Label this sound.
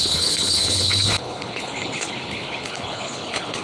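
insects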